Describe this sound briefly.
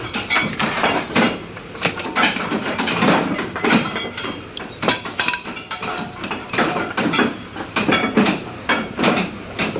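Hand tools clanking and ratcheting on metal as a car is repaired: a continual run of irregular clicks, clinks and knocks.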